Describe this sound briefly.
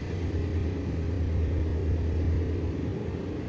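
Car engine and road noise heard inside the cabin while driving: a steady low rumble.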